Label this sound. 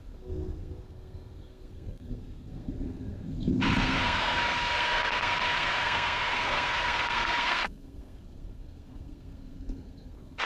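radio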